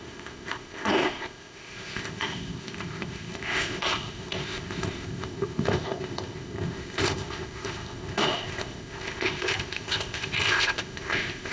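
Plastic wire connectors being unplugged from a coffee machine's power circuit board: irregular small plastic clicks and knocks. The sharpest is about a second in, and there is a quick cluster near the end.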